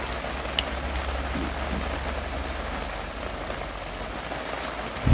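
A steady, even hiss like falling rain, with a faint click about half a second in and a low thump near the end.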